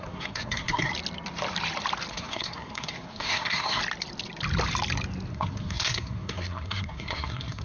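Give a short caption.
Water splashing and trickling as cuttlefish are washed by hand in a metal basin and rinsed into a stainless steel colander, with scattered sharp knocks of metal bowls being handled.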